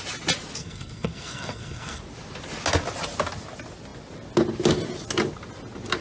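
Scattered light clicks and taps from small objects being handled on a desk, the loudest about four and a half seconds in.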